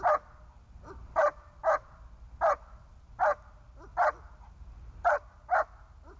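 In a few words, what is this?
dog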